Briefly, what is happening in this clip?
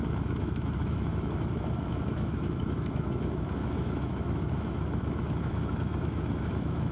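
Radial piston engines of warbird aircraft running on the ground at low power, a steady propeller-driven rumble.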